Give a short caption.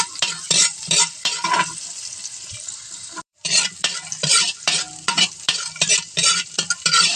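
Onion and garlic sizzling in hot oil in a metal wok, with a metal spatula scraping and clinking against the pan in quick repeated strokes as they are stirred.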